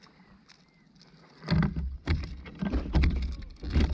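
Water splashing and knocking around a kayak, irregular and loud from about one and a half seconds in, after a quieter start with a few faint chirps.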